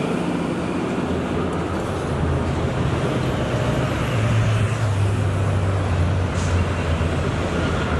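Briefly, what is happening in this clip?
Heavy diesel trucks, a Mack prime mover among them, rumbling past in slow traffic, the engine note rising and falling as they go by. Short police siren whoops cut through.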